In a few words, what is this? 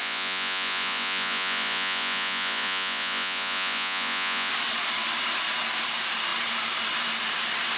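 diesel train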